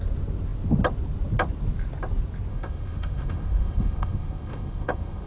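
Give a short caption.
Low rumble of a vehicle driving slowly, heard from inside the cab, with irregular light ticks and clicks scattered through.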